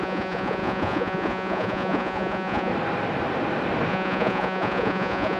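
Boeing 767-300ER's twin jet engines at takeoff thrust during the takeoff roll: a steady rushing noise with a faint whine in it.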